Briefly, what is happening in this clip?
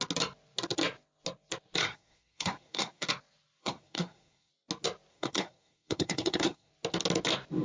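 Small magnetic balls clicking as they snap onto one another, one sharp click after another at an irregular pace. A few longer rattling stretches.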